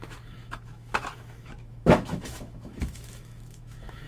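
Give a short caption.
Trading-card packs, boxes and cards being handled at a table: scattered irregular taps, clicks and rustles of cardboard and wrappers.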